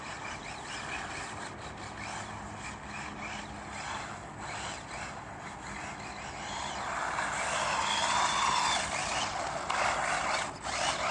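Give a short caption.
WLtoys electric 4x4 RC buggy driving on damp asphalt.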